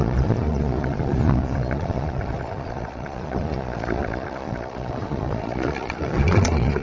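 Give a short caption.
Riding a bicycle along a paved greenway: a steady low rumble of tyres and air on the camera.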